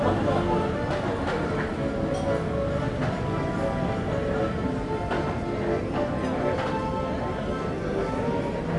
Soundscapes > Urban
Alley Streetmusic Greece
ambience with streetmusic in greece at a coast, restaurants, people..
chatter, streetmusic, greece